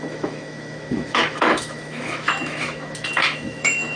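Metal spoons and silverware clinking: a string of sharp clinks, the loudest about one and a half seconds in, several of them ringing briefly.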